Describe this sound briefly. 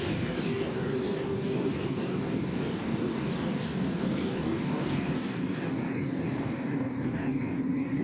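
Corn flakes extrusion production line machinery running: a steady, dense mechanical rumble and hum.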